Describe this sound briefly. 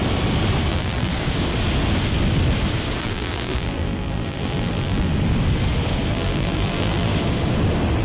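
Loud steady hiss on the audio of a Mini Skywalker FPV plane's in-flight recording, with faint wavering whines underneath.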